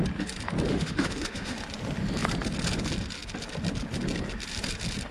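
Bike tyres rolling along a leaf-strewn dirt trail: a steady crackle and patter of small clicks from leaves and twigs under the wheels.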